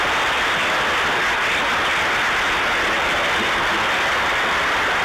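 Loud, steady audience applause.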